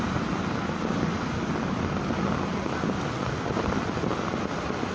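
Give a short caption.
Heavy rain falling on a wet street, a dense steady hiss.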